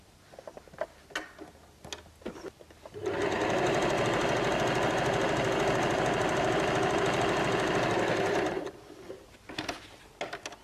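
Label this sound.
sewing machine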